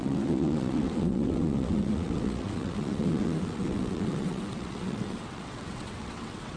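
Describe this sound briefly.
Thunder rumbling over steady rain.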